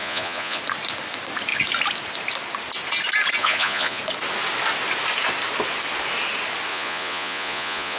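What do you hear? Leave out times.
Scattered crackles and pops from a wood cooking fire burning under a steel wok of heating oil, some coming in quick clusters.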